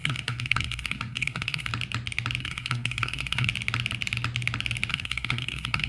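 Fast, continuous typing on a custom mechanical keyboard, the HIBI June: a silicone tray-mount case with an FR4 plate, lubed CK x Haimu Pastel Peach switches and CYL Sloth keycaps, keystrokes clicking several times a second without a break.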